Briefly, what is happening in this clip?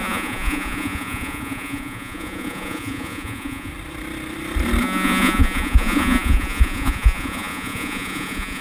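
Motocross bike engine heard from a camera mounted on the bike, revving up in loud surges and dropping back as it is ridden round a dirt track, with wind rumbling on the microphone and a few sharp knocks from the bumps.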